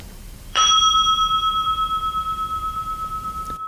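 A single struck bell-like chime, a "ding", sounding about a second in and ringing on with a slow, wavering decay.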